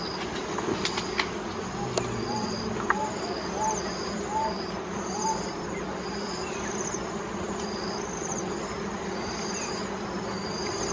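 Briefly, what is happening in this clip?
Wild honeybees buzzing steadily around their open comb as it is smoked, with a high, evenly pulsing insect chirping over it. A few sharp clicks.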